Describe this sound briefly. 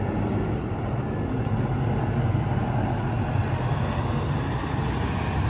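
Van engine running with a steady low rumble as the van moves along the road.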